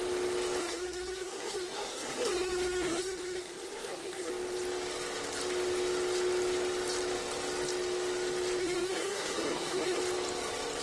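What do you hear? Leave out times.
Automatic gold panning machine running: its motor and pump give a steady hum, over splashing water from the spray tube onto the turning spiral pan, with scattered small clicks.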